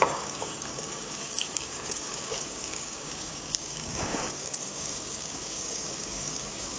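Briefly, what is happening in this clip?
Sliced onions sizzling in hot cooking oil in a non-stick frying pan, stirred with a wooden spatula that knocks against the pan now and then.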